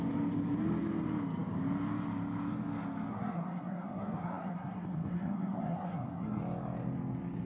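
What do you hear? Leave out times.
Off-road desert race truck's engine revving hard, its pitch rising and falling quickly with the throttle as it races over rough desert track.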